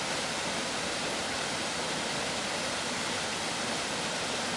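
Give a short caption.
Steady rushing of a waterfall and white-water mountain stream cascading over rocks.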